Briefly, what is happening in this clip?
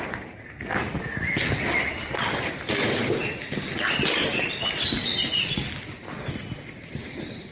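Footsteps on a stony floor.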